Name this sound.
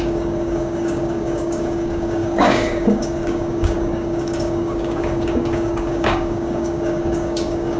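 hum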